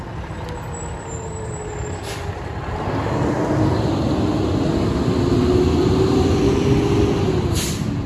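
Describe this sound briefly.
Mack Granite rear-loader garbage truck's diesel engine running.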